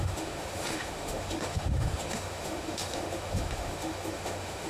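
Sharp clicks and dull light knocks of small plastic and metal parts being handled, as a metal axle shaft with its gear is worked into an RC crawler's axle housing; about four separate clicks in the first three seconds.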